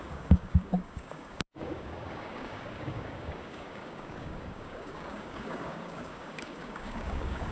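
Water lapping and splashing around a sea kayak as it is paddled, with a few low knocks about half a second in and a brief break in the sound a little later.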